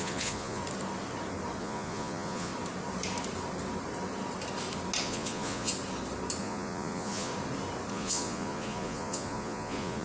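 A cat shifting about on a fabric-covered cushion: a few short, sharp clicks and scrapes a second or more apart, the loudest about halfway through and again a little later, over a steady low hum.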